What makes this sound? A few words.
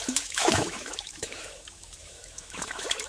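water splashing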